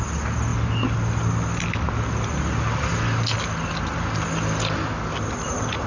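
A motor engine drones steadily at a low pitch and eases off near the end. Small clicks and smacks of eating by hand sound over it.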